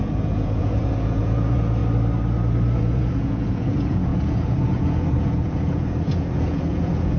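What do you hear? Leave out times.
Motor vehicle engine running steadily while the vehicle is driven along.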